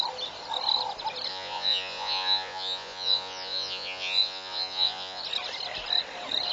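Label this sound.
birds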